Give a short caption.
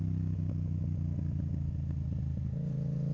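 Yamaha MT-07 parallel-twin engine running loud through an Akrapovic titanium exhaust with the dB killer removed.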